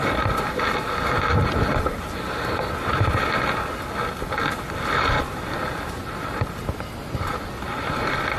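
Irregular knocks, thumps and rustles of hands handling a caught giant freshwater prawn and fishing line close to the microphone, over a steady background drone.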